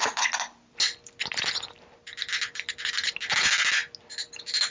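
Metal spoon scraping and clinking against a ceramic bowl in irregular strokes, stirring half-melted chocolate, with one longer, louder scrape about three and a half seconds in.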